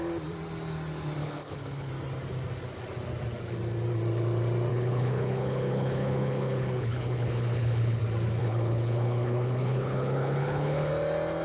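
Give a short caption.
Kawasaki Z1000's inline-four engine pulling along a twisty road, its revs climbing and falling again and again as the throttle is opened and closed through the bends, with wind noise underneath.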